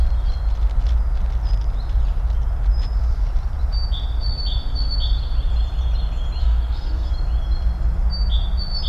(remote microphone: AOM5024/ IQAudio/ RasPi Zero/ LTE modem)